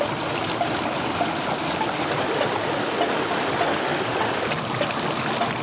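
Mountain stream rushing and splashing over rocks, close to the water: a loud, steady wash of water noise.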